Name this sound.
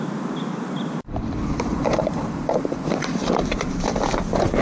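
waterfowl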